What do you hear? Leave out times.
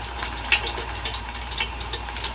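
Namak pare (maida dough pastries) deep-frying in hot oil: a steady sizzle.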